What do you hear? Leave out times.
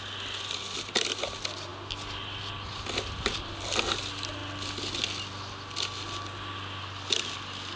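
Plastic leaf rake dragged through dry fallen leaves and grass: irregular crackling rustles and scrapes, over a steady low hum.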